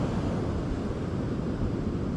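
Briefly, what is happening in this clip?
Surf breaking and washing up a sandy beach, a steady rush, with wind rumbling on the microphone.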